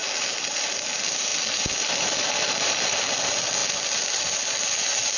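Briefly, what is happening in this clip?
Electric arc welding on steel: a steady crackling sizzle from the arc as a bracket is welded onto the excavator's dipper arm.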